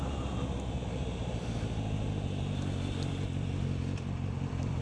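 Motorcycle engine running at a steady cruise while riding in traffic, a constant low drone with wind and road noise over it.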